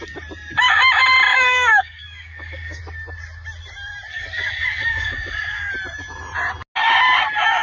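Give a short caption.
Young gamefowl rooster (a stag) crowing.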